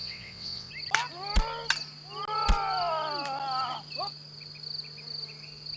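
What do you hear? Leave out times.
A cricket chirping.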